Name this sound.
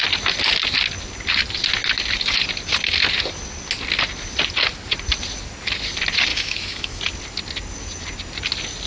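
footsteps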